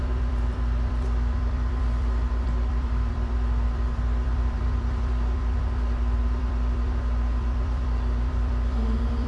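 A steady low mechanical hum with faint steady higher tones over it, and a brief faint rising tone near the end.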